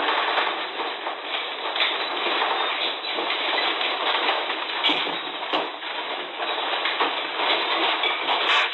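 A house shaking in an earthquake: a continuous loud rattling and clattering of the building and the household objects in it, with many sharp knocks.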